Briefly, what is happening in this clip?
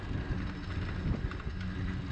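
Riding a long john cargo bike through city traffic: wind buffeting the microphone and tyre noise on the asphalt, with motor traffic running alongside.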